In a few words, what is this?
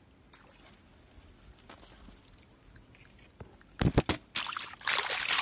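water splash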